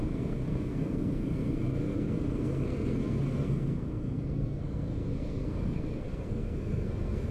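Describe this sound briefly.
A motorcycle riding in road traffic: its engine runs steadily under heavy road and wind rumble.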